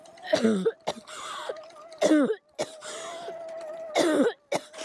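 A young rider coughing and clearing his throat three times, about two seconds apart, his neck hurt after a rope caught round it and left him struggling to breathe. Under it runs the steady whine of the Oset 24R electric trials bike's motor.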